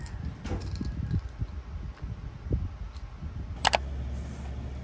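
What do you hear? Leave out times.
Handling noise: soft knocks and small plastic clicks as small objects are handled on a desk.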